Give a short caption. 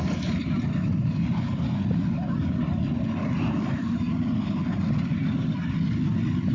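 Engines of battered buses and coaches running as they drive round a race track, a loud steady low drone.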